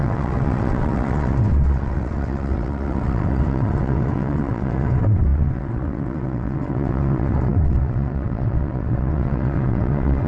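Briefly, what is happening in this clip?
Car driving at road speed, heard from inside the cabin: steady engine and tyre rumble, with a few brief low thumps.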